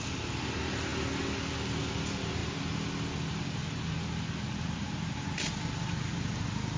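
A steady low mechanical drone, like an engine running, with a single sharp click about five and a half seconds in.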